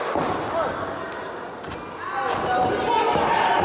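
Heavy thuds of bodies hitting a wrestling ring's mat, a few times, over a small crowd shouting and cheering. The crowd dips midway and swells again near the end.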